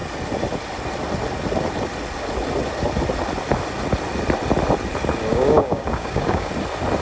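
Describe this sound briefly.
Honda Super Cub 90's small single-cylinder four-stroke engine running steadily while the motorbike rides along, with wind buffeting the microphone over it.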